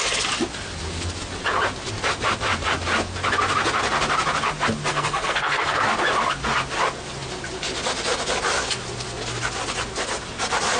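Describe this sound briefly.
Microfibre cloth rubbing over an alloy wheel and tyre in irregular scrubbing strokes.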